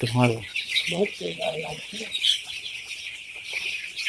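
A flock of eight-day-old chicks peeping continuously, many high-pitched cheeps overlapping.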